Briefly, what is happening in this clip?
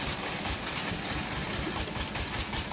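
Engine of a band sawmill running.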